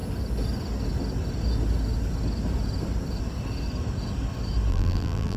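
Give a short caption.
Empty intermodal well cars at the tail of a freight train rolling away into a tunnel, fading into a low, steady rumble. A high-pitched insect chirp repeats evenly over it.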